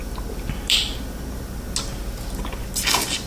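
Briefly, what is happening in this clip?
Close-up mouth sounds of seafood eating.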